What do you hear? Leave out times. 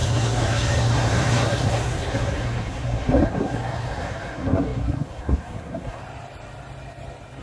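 Metra commuter train of bilevel gallery cars passing close at speed.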